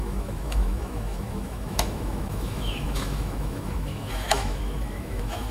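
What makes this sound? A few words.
model car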